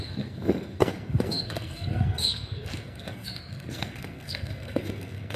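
Inline skate wheels rolling and striding on concrete, with irregular knocks and scuffs a few times a second, mixed with footsteps on the same ground.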